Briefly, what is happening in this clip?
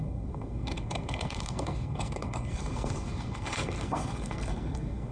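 Pages of a hardcover picture book being turned and flipped through by hand.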